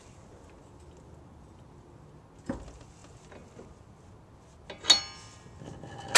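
Metal hand tools clinking: a faint click about two and a half seconds in, then two loud metallic clanks that ring briefly, about a second apart near the end, as the ratchet and socket come off the wheel-stud installing tool and are set down.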